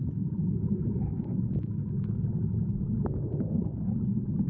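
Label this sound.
stream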